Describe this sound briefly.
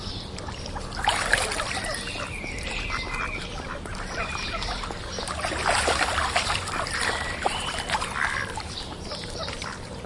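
Mallard ducks quacking.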